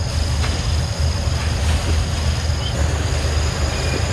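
Steady high-pitched insect drone in forest undergrowth, over a constant low rumble.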